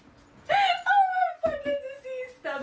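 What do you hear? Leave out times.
Two women laughing hard: quick bursts of laughter.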